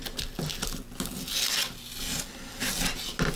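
Blue painter's tape being peeled off clear vinyl transfer tape and handled, a soft ripping and crinkling of tape, with a sharp click near the end.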